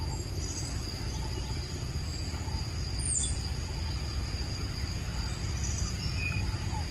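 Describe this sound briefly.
Insects droning: several steady high-pitched tones held without a break, over a low steady rumble, with a few faint short chirps.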